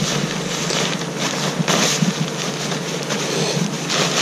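Nylon tent fabric rustling and swishing as the folded tent is stuffed into its carry bag, with louder swishes about two seconds in and near the end.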